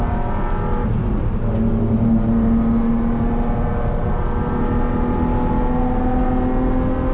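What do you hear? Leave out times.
Spec3 BMW E36 race car's inline-six engine heard from inside the cabin, running hard under load on track. Its note climbs slowly in pitch over long stretches and drops briefly a few times.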